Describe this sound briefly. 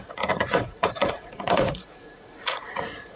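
Irregular small clicks, taps and scrapes of gloved hands and tweezers working the Wi-Fi antenna wires and their connectors on a PS5's metal shield plate.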